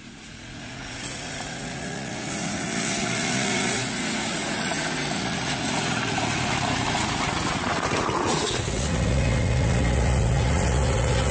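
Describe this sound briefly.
A small vehicle engine some way off.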